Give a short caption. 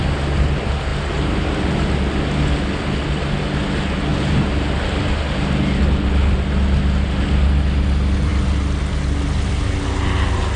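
Mercruiser 7.4-litre V8 inboard engine of a Sea Ray Sundancer cruiser droning steadily under way, with water and wind rushing past the bow.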